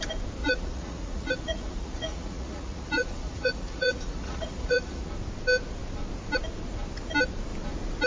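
Metal detector giving short, repeated target beeps as its coil is swept back and forth over a gold target buried in soil, about two to three beeps a second. The signal is good but mixed with iron tones.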